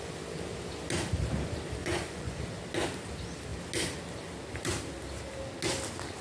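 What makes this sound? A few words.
chopping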